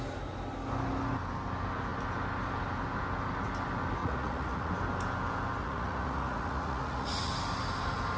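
Passenger trains standing at a station platform: a steady mechanical hum with a faint whine. About seven seconds in comes a hiss of air being released that lasts about a second and a half.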